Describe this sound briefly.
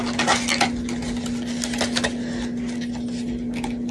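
Clothes dryer giving off a steady low hum, with scattered clicks and plastic crinkling as a small figure is taken out of its plastic bag.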